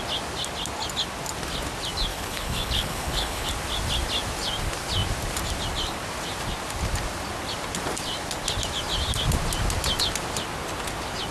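Small garden birds chirping with many short, repeated high notes, mixed with sharp ticks from a great spotted woodpecker pecking at peanuts through a wire-mesh feeder.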